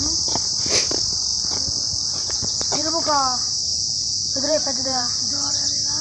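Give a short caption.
Steady, high-pitched chorus of crickets or similar insects shrilling without a break.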